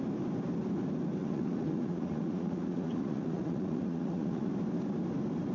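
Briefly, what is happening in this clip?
Steady, even cabin noise inside an Airbus A340-600 airliner: the low rushing hum of its four Rolls-Royce Trent 500 engines and the airflow, unchanging throughout.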